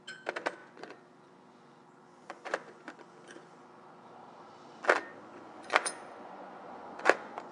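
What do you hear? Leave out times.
Chrome-plated steel combination wrenches clinking against one another and their plastic case tray as they are handled: scattered sharp clicks, some with a brief metallic ring.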